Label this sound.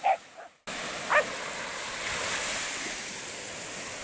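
dog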